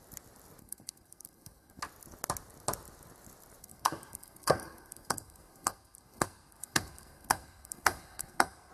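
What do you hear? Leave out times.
Hammer driving nails into wooden boards.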